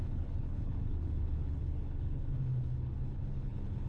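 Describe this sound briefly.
Western Star dump truck's diesel engine heard from inside the cab, running steadily as the fully laden truck drives, its low note shifting a few times.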